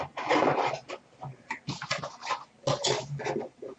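Trading cards being handled and set down on a glass display counter: an irregular run of short rustles and taps, loudest in the first second.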